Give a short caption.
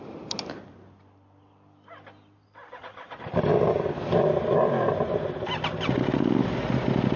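A few sharp clicks.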